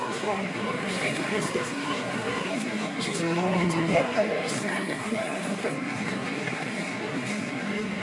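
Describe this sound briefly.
Automatic car wash tunnel running: a steady wash of noise from spinning cloth brushes and water spray.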